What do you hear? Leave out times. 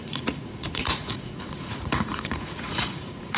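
Plastic Blu-ray case being handled: scattered clicks and taps.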